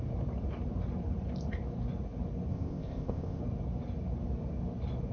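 A person drinking ginger ale from a small glass, with faint wet gulping and swallowing clicks over a low steady background hum.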